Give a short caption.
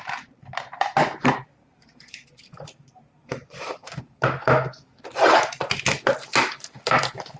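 Cardboard hockey-card blaster box being handled and torn open by hand: irregular short tearing, crinkling and knocking sounds.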